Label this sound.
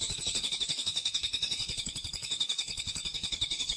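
crested jay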